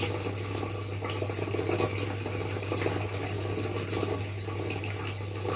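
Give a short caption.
Waterfall: a faint, steady rush and splash of falling water, with a steady low hum beneath it.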